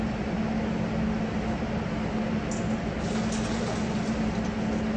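Steady mechanical hum of kitchen equipment, a low drone over an even rush of noise, with a few faint clinks about three seconds in.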